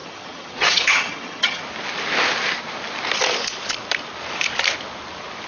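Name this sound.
air rifle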